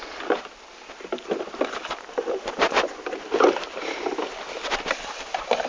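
Dogs moving about: an irregular patter of paws with scattered clicks and scuffs.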